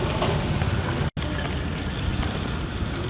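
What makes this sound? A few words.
cow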